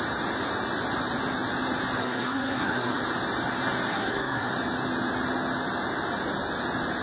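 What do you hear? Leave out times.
An excavator's diesel engine runs steadily and evenly, with no sudden changes.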